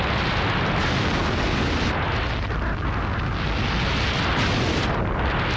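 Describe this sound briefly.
Loud, steady roar of rushing wind buffeting a skydiver's camera microphone.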